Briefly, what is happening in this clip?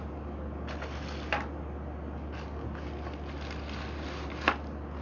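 Dyson V6 cordless stick vacuum running steadily as it sucks up dry seed husks and small pellets from carpet. Pieces crackle and click as they are pulled up the wand, with a few sharp clicks standing out.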